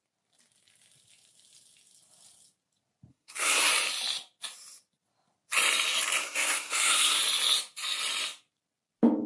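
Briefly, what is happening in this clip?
Meat grinder forcing soft ice cream through, heard as several short noisy bursts with pauses between.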